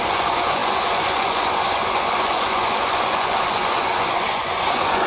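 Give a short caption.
Gas torch flame hissing steadily while it is played onto the burning core of a halved apple.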